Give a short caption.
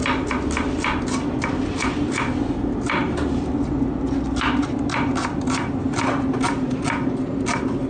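Kitchen knife chopping red onion on a wooden cutting board.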